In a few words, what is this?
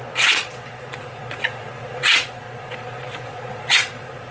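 knife cutting paper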